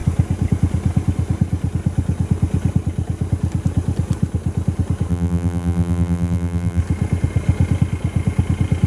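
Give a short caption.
Vehicle engine idling steadily close to the microphone, an even, fast low chugging that does not change, with a faint high steady whine above it.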